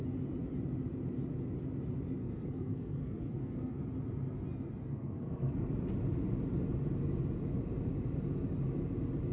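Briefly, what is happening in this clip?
Cabin drone of a Boeing 737-900ER's CFM56-7B turbofan engines, heard from a window seat beside the engine.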